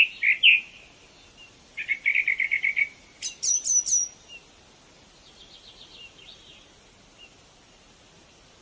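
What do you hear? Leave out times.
Songbirds singing.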